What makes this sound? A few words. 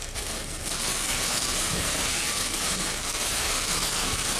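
plastic bag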